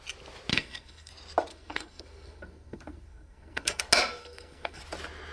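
Scattered metallic clicks and clinks from a pair of locking pliers (vise grips) being handled and clamped onto a screw head in a wooden board, the loudest cluster about three and a half seconds in.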